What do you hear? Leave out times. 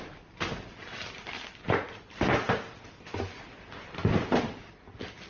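Secondhand clothing and accessories being picked up, handled and set down one by one as they are counted: irregular rustling with soft thumps and taps.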